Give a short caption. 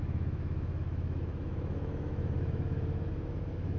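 Indian Scout Bobber's V-twin engine running, heard from the bike itself; its low rumble swells and eases with the throttle.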